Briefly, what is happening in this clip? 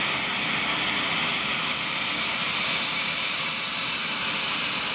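C-130H Hercules turbine whine on the ramp, a steady high-pitched whine with fixed high tones.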